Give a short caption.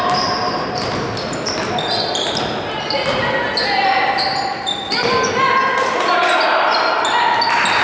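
Basketball game in a large, echoing sports hall: a basketball bouncing on the hardwood floor, over the voices of players and coaches calling out.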